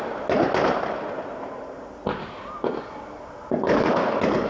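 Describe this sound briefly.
Fireworks display: shells bursting in quick, irregular succession, dozens of sharp bangs, each trailing off in an echo.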